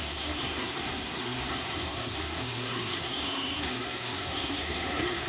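Delta 3D printer with a Boots Industries belt drive running a print: a steady hum of motors and fans, with faint, shifting stepper-motor tones as the carriages travel on their belts.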